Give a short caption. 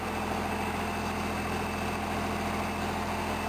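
1999 Dodge Ram's 5.9-litre 24-valve Cummins inline-six diesel idling steadily, straight-piped through a 5-inch stack with a Holset turbo.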